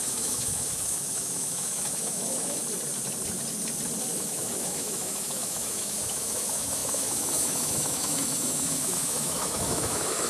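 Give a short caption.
Gauge 1 gas-fired live steam model of an LNER A4 locomotive running past with a steady hiss of steam and its wheels rumbling on the track.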